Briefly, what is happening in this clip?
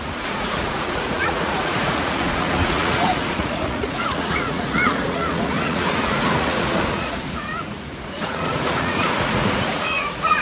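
Ocean surf washing up the beach as a steady rush of water.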